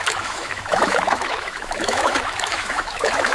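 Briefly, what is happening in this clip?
Kayak paddle strokes: irregular splashes with water dripping off the blade as the boat is worked slowly into a weedy cove.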